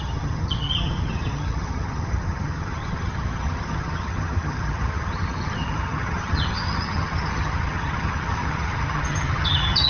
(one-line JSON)
{"date": "2022-04-26 19:03:00", "description": "19:03 Lingen, Emsland - forest ambience near nuclear facilities", "latitude": "52.48", "longitude": "7.32", "altitude": "49", "timezone": "Europe/Berlin"}